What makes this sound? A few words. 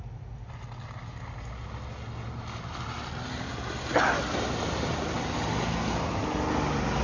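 jeep engine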